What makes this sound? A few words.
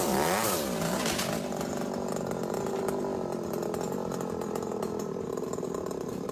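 chainsaw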